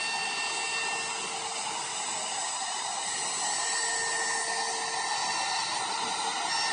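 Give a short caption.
Handheld electric wood router running at full speed while routing a wooden board: a steady high motor whine over a rushing noise from the spinning bit cutting the wood.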